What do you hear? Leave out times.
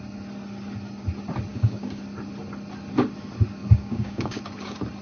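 Teaspoon stirring tea in a china mug, with scattered clinks and taps against the mug.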